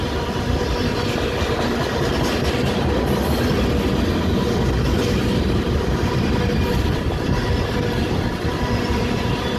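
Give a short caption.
Freight train tank cars rolling past, steel wheels clicking over the rail joints over a steady rumble.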